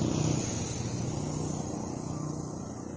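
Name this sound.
vehicle engine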